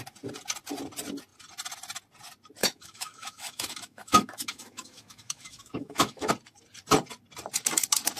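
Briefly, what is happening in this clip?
Sheet-metal parts of an old electric room heater being handled and taken apart by hand: irregular clinks, knocks and scrapes of metal brackets, strips and screws against the casing and workbench.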